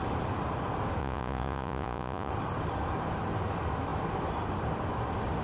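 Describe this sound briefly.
Inside the passenger saloon of a Metro Cammell 'MLR' electric multiple unit on the East Rail Line while the train runs.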